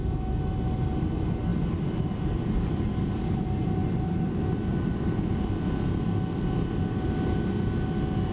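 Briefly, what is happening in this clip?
Boeing 777-300ER's GE90-115B turbofan engines at takeoff thrust, heard from inside the cabin during the takeoff roll and liftoff: a loud, steady noise with a steady high whine over it.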